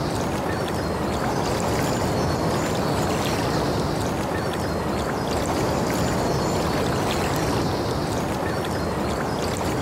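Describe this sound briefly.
Steady outdoor ambience: an even rushing noise, with faint high chirps recurring through it.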